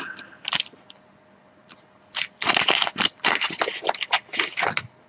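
Small clear plastic bag crinkling and crackling as fingers open and handle it, in irregular bursts that grow busier from about two seconds in.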